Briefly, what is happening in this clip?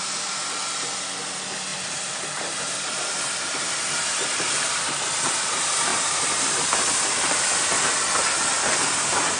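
NM-class steam locomotive NM 25 drawing a train of old passenger carriages, its steam hissing and growing steadily louder as it comes near.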